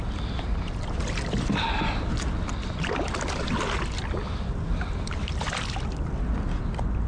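Kayak sounds on the water: a steady low wind rumble on the microphone with water against the hull. Scattered short clicks and knocks are heard throughout.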